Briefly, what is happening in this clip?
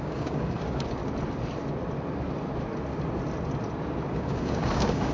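A car driving along a road, with steady engine and tyre noise from the moving vehicle.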